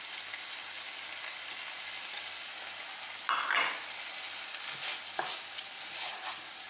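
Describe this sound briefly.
Tofu and vegetables sizzling in a frying pan of curry and coconut-milk sauce.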